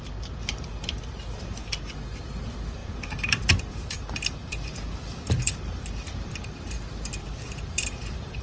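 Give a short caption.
Loose metal wheel-bearing parts (tapered roller bearings, races and seals) being handled and set down on a workbench: scattered light clinks and clicks.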